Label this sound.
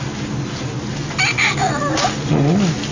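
baby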